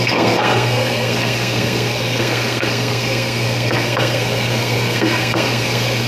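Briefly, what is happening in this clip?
A metal balloon whisk clinking and scraping against the side of a mixing bowl as eggs are beaten into a liquid batter. The clicks are scattered and irregular.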